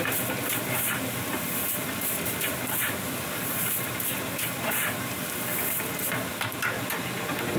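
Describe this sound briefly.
Chestnut-roasting kettle with its stirring arm churning hot river sand: a steady mechanical hum and hiss of moving sand, with frequent sharp clicks and rattles as a wire-mesh scoop digs through the sand and knocks against the pan.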